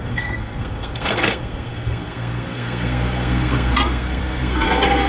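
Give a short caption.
Microwave oven being worked to reheat plastisol.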